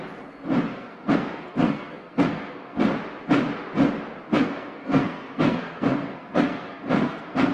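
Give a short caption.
Steam locomotive working hard.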